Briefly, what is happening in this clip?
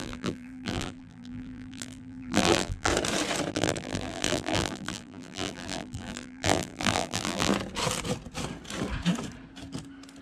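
Small gravel stones being pushed and raked by hand across a metal sorting table: a stream of irregular clicks and rattles as the stones knock together and slide on the metal.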